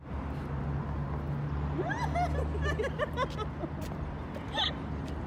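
Road traffic on a city street: a steady low hum of passing cars after a brief dropout right at the start. Several short rising-and-falling squeaks come about one and a half to three seconds in, and another brief sharp one near the end.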